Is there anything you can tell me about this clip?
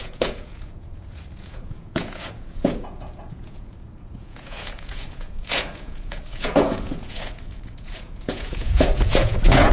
FX Footsteps Metal 02
foley, foot, footsteps, shoe, step